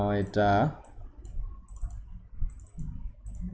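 A man's voice briefly in the first second, then a run of about a dozen light, quick clicks from a computer mouse, some in close pairs.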